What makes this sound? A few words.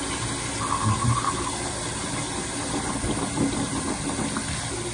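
faucet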